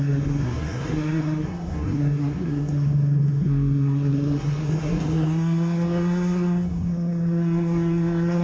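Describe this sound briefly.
Turbocharged Ford Barra inline-six race-car engine heard from inside the cabin under hard acceleration. The revs climb and fall repeatedly, with several brief drops where the throttle is lifted.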